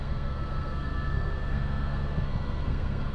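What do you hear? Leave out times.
Helicopter in flight heard from inside the cabin: a steady low drone of rotor and engine, with a constant high whine above it.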